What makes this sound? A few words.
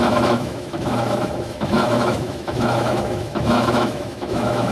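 washing machine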